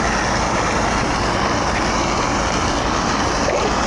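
Steady outdoor background hiss, with low rumble like wind on the microphone; no distinct sound stands out.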